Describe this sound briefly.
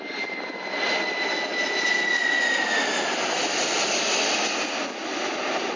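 Boeing 747-400's four jet engines passing low overhead on approach.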